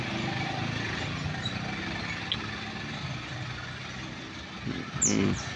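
Steady hum of traffic from a busy main road, with a single sharp click about halfway and a short high falling chirp near the end.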